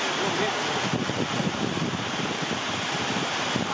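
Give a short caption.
Heavy rain falling: a dense, steady hiss.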